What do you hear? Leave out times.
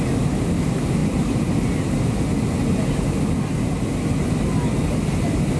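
Steady cabin noise of a Boeing 737-700 on final approach with flaps extended: its CFM56 turbofans and the rushing airflow heard from inside the cabin, deep and even.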